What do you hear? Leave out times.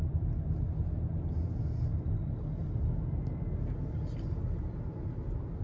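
Steady low rumble of a car driving along a highway, heard from inside the cabin.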